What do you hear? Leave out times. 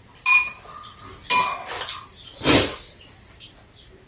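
Metal spoons and chopsticks clinking against ceramic bowls as two people eat, in scattered, irregular clicks, some with a short ring.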